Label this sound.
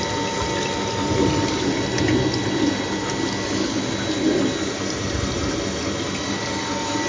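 draining water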